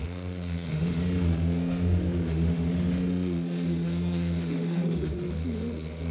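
Japanese giant hornets buzzing in flight close by: a low droning hum of several wingbeats overlapping, some wavering in pitch. One buzz grows steady and loudest from about a second in and drops away a little after five seconds.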